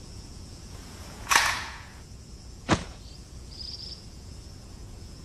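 A toy pistol is fired twice, giving two sharp gunshot-like cracks about a second and a half apart. The first crack trails off in a brief hiss; the second is shorter and sharper.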